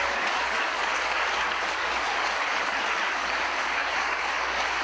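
Large audience applauding, a steady, even clapping with no break.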